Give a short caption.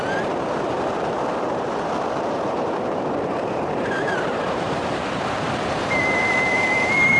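Wind rushing over the microphone of a camera on a paraglider in flight.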